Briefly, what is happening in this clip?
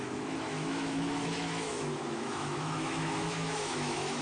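Winged sprint car engine on a dirt oval, loud, its pitch rising and falling again and again as the car accelerates down the straights and lifts for the turns.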